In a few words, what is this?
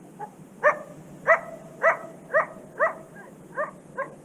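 coyote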